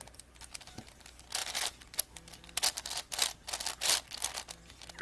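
Plastic layers of a V-Cube 7x7x7 puzzle cube being turned by hand: several short bursts of clicking, rattling clatter, one per turn or run of turns.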